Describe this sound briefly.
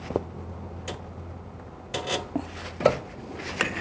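Metal pry bar scraping and clicking against a 2004 Toyota Tacoma's front brake caliper as it is levered to push the caliper piston back. A handful of separate short clicks and scrapes with quiet gaps between them.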